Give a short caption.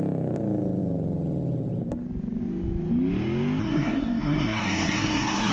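A 2005 Subaru Impreza WRX's exhaust revving.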